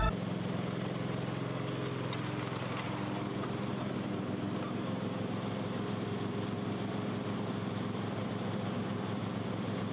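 Exmark stand-on commercial mower's engine running steadily, without revving.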